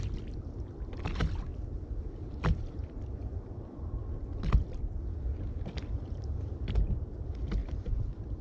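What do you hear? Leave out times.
Wind buffeting the microphone and water lapping against a small inflatable boat.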